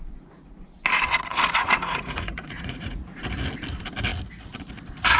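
Scraping and rustling noise, loud from about half a second in, ending in a short louder burst that cuts off suddenly to silence.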